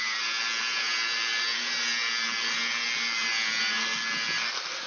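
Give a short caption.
Electric angle grinder with a 40-grit flap disc grinding down a cut metal wheel hub.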